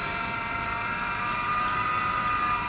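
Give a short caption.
Desktop single-screw plastic extruder running steadily. Its VFD-controlled drive motor and gearbox give an even hum with several thin, high whining tones over it.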